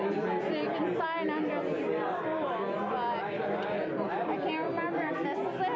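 Chatter of a crowd in a busy bar: many voices talking over one another, with no single voice standing out.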